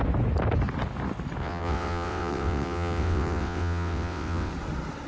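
Strong wind buffeting the microphone in loud gusts for about two seconds. It then cuts abruptly to a quieter, steady rush, with a faint tone slowly falling in pitch.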